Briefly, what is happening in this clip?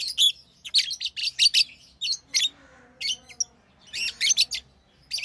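Rosy-faced lovebirds chirping: runs of short, high, shrill chirps.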